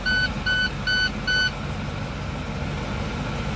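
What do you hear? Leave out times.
Dashboard warning chimes beeping in short groups as the ignition key is turned on.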